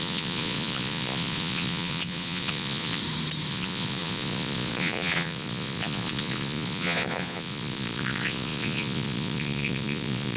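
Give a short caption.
Small metal parts of a compact camping lantern being handled and fitted together: light clicks and taps throughout.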